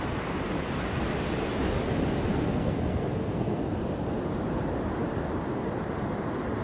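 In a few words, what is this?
ocean waves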